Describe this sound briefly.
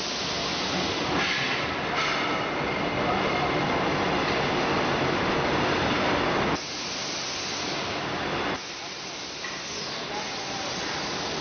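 Motorcycle wheel rim roll forming machine running: a loud, steady mechanical din from the forming rollers that changes abruptly several times.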